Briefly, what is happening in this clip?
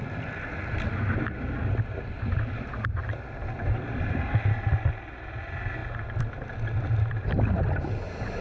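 Muffled underwater sound through a camera housing: a steady low rumble.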